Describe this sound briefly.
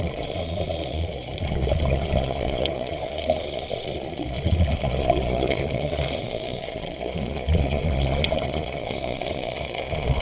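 Underwater sound of moving water.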